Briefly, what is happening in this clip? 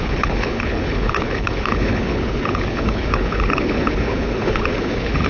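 Rush of wind and water around a Laser dinghy sailing fast in strong gusts.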